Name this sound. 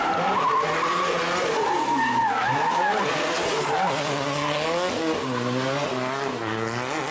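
race car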